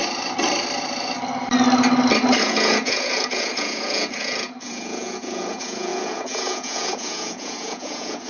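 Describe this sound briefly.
Gouge cutting a spinning glued-up wood blank on a lathe: a steady rough scraping packed with fine ticks as shavings peel off.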